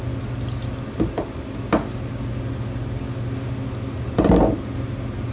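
Handling noises of fine craft wire and wire cutters on a tabletop: a few small clicks, a sharp snap about two seconds in, and a louder knock about four and a half seconds in, over a steady low hum.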